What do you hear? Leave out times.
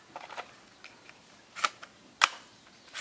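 Hard plastic toy guns clacking against one another as they are picked up and set down.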